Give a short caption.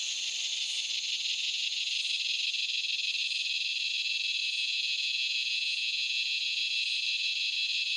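Razor grinder cicada (Henicopsaltria eydouxii) calling.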